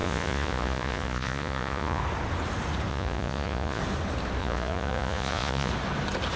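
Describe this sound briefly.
Steady loud rushing noise of an ice hockey rink, with a few faint clicks from the play at the far end.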